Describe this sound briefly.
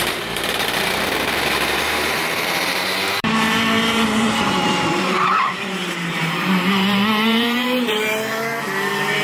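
Racing kart engines running at high revs, their two-stroke note rising and falling as the karts accelerate and lift off.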